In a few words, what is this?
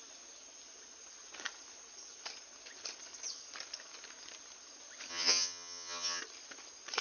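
songbird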